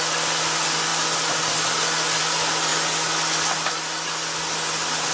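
RV kitchen ventilation fans running, a steady loud whir with an even low motor hum, with a couple of light knocks near the end.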